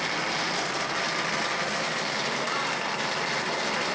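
Automatic wall rendering machine running steadily, its motor-driven plastering carriage climbing the mast while it spreads gypsum plaster on the wall.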